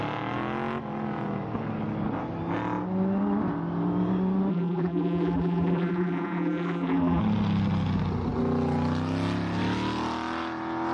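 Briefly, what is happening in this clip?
Car engines accelerating hard on a track, revs climbing and dropping sharply at each gear change, with several cars passing one after another.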